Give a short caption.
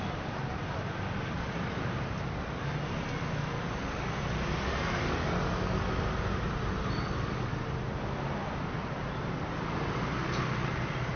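Busy city street.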